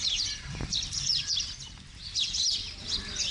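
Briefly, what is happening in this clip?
Many small birds chirping and calling over one another in a dense morning chorus, with a few faint low knocks underneath.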